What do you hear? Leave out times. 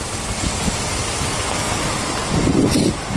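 Subaru Impreza WRX Type R STi's 2.0-litre turbocharged flat-four (EJ20 boxer) running with the bonnet open and being free-revved in uneven blips.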